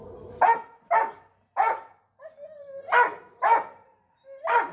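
Labrador retriever barking, about seven sharp barks starting half a second in, mostly in quick pairs, at being left behind as its owner leaves.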